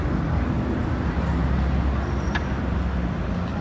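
Steady outdoor street ambience: a low, continuous rumble of road traffic.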